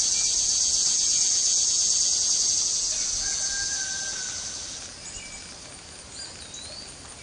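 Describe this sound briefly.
Woodland insects and birds.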